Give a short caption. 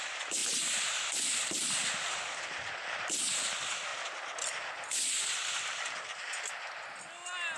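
Several Kalashnikov rifles in 7.62×39 mm, two AK-103s and an AK-104, firing a rapid run of shots, each report trailing off in a long echo.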